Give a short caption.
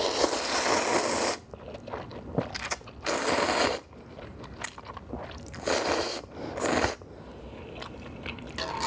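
A person slurping spicy instant ramen noodles loudly off chopsticks, four slurps with the first the longest. Between slurps there is chewing with small wet clicks.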